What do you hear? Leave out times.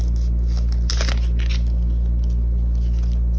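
Photo cards and clear plastic card sleeves being handled, with a few light clicks and rustles.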